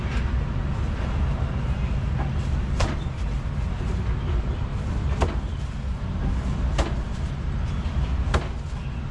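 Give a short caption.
Cleaver chopping a roast duck on a thick wooden chopping block.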